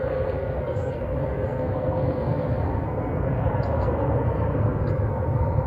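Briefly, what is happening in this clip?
Airbus A320's twin jet engines on final approach.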